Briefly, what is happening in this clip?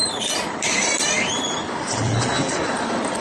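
Urban street ambience: a steady wash of traffic noise.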